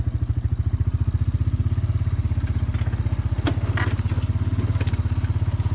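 Honda Foreman ATV's single-cylinder engine running steadily under way, a fast low putter, with a few sharp clicks and knocks about three to four seconds in.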